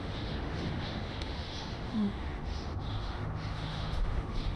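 Small birds chirping repeatedly over a low, steady background rumble.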